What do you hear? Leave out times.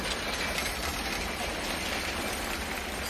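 A two-foot narrow-gauge steam train rolling past, its cars giving a steady rumble and clatter on the rails.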